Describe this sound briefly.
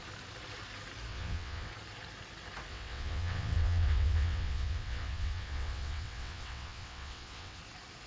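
Hot oil sizzling and bubbling steadily as flour-dredged chicken pieces deep-fry in a pan, with a few faint clicks.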